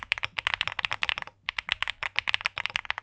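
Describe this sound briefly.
Owlab Spring mechanical keyboard with Akko Cream Blue V3 Pro switches on a polypropylene plate, with plate, PE and lower case foams, being typed on fast in a steady stream of keystrokes.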